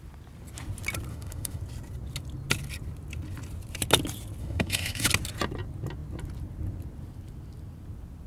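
Wood fire burning in an adobe rocket stove, crackling and snapping over a low rumble, with a cluster of sharp clicks and knocks in the middle as a piece is pushed into the firebox.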